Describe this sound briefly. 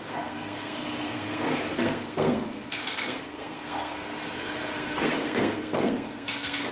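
Polar 92 EM-Monitor paper guillotine running with a steady hum.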